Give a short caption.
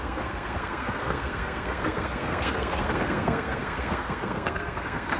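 Steady wind rumble on the microphone mixed with road noise from a moving vehicle, with a few faint clicks.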